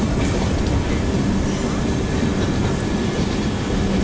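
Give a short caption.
Passenger train running on the rails: a steady, loud rumble with a constant low hum.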